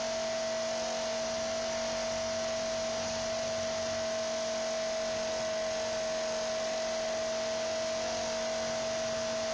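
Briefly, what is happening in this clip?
Blade 400 electric RC helicopter running steadily: a loud, constant whine from its motor and rotor that holds one pitch throughout.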